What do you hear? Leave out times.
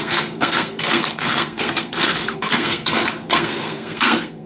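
A metal spoon scraping and clinking against a metal wok while stirring and turning crackers in oil, a quick irregular run of clicks and scrapes.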